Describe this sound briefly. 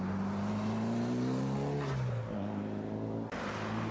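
Several modified cars driving past one after another, their engines revving up and dropping back through gear changes, with sudden changes from one car's sound to the next.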